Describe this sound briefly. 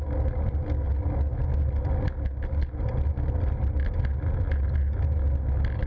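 Wind rushing over a bike-mounted action camera's microphone, with tyre and road noise from a bicycle rolling along: a steady, heavy low rumble.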